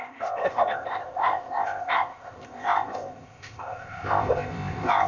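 Dogs barking in short repeated barks, about two a second. From about halfway through, a vehicle engine rises underneath.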